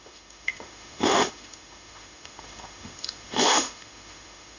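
Two loud slurps of brewed coffee from a tasting spoon, about two and a half seconds apart, drawn in hard with air to taste it, as in coffee cupping.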